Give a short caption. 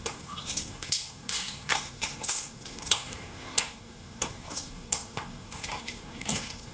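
Paper wrappers being peeled off Hubba Bubba bubble gum cubes, crinkling and snapping in quick, irregular clicks, over a faint steady low hum.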